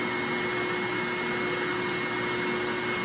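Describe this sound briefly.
Steady mechanical hum of a running motor or blower, even throughout.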